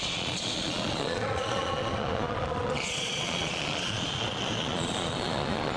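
Basketball dribbled on a hardwood gym floor.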